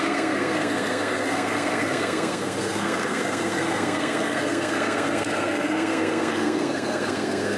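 An RC scale crawler's electric motor and gearbox whining, the pitch rising and falling as the throttle changes.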